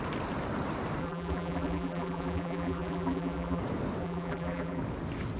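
Ocean surf breaking and washing up the beach as a steady rush, with wind rumbling on the microphone.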